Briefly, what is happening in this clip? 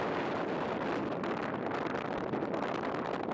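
Motorcycle riding along a road, its engine and tyre noise buried in a steady loud rush of wind buffeting the phone's microphone.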